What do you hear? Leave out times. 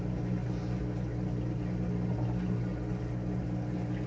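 Top-load agitator washing machine filling with water: the rush of incoming water over a steady hum from the machine.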